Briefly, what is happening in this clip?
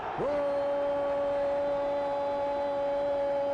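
A Spanish-language football commentator's drawn-out goal cry, "goooool".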